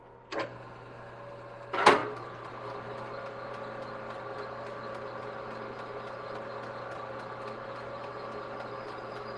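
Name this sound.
metal lathe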